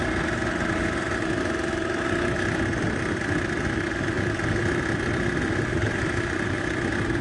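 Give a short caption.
Two-stroke paramotor engine, just started, idling steadily and purring on a rich 3.5% oil break-in mix. Through its clutch and gear reduction the propeller barely turns at this idle.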